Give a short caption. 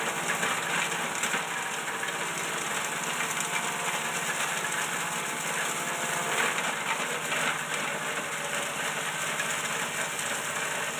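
Small petrol engine running a multifunction chopper (JG 125 forage chopper) at working speed while plant material is fed through and shredded.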